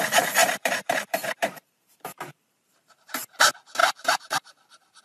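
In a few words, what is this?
wood scraping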